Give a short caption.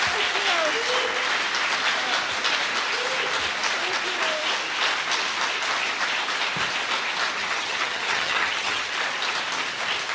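Concert audience applauding steadily, many hands clapping at once.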